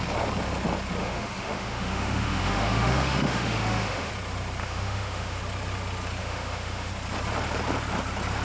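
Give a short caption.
Modified Nissan Patrol ute's engine revving up and down under load as it crawls over a rocky track, with gravel and rock noise from the tyres.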